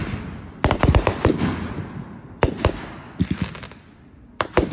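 Aerial fireworks bursting: a quick run of sharp bangs and crackles about a second in, then scattered bangs and a crackling patter, a short lull, and a few more bangs near the end.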